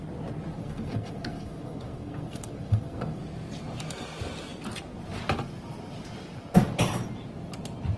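A few scattered light clicks and taps of small tools and parts handled on a repair workbench, the sharpest late on, over a faint steady hum.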